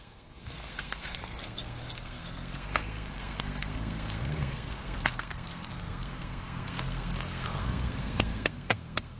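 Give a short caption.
Rubber mallet tapping a carving gouge into the bowl of a wooden spoon to hollow it out.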